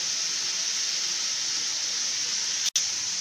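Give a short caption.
Grated carrot and prawns sizzling steadily in oil in a steel pan.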